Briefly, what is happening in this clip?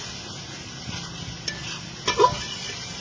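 Metal spatula scraping and knocking against a large aluminium pan as a thick tomato masala is stirred, over a steady sizzle of frying.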